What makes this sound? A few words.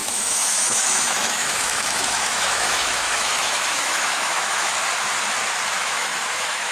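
hiss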